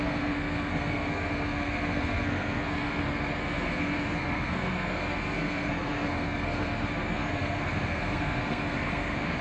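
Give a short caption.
Blanchard 72HD-120 rotary surface grinder running under power with its rotary table turning.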